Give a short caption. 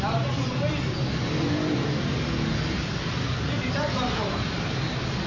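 A steady low hum and rumble of street background noise, with indistinct voices scattered through it.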